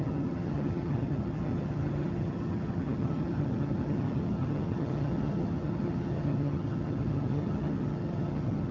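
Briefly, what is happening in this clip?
Cabin noise of an Avro RJ85 climbing out after takeoff: its Honeywell LF507 turbofans running at climb power, heard inside the cabin beside the engine as a steady drone with several constant tones.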